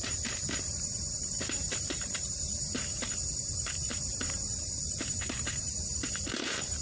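A quail pecking grain from a trap's bait tray: irregular sharp taps, two or three a second, with a longer scuffle about six seconds in. Beneath them, a steady high-pitched insect drone.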